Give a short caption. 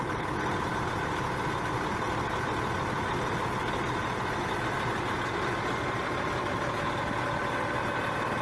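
Detroit Diesel Series 60 12.7-litre inline-six diesel engine of a Freightliner dump truck running steadily at idle, with a steady whine over the engine.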